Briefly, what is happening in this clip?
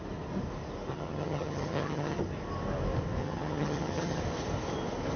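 New York City Subway 7 train running on the elevated Flushing Line, heard from inside the rear car. A steady rumble of steel wheels on rail is broken by irregular clicks and knocks over rail joints, with a faint squeal now and then.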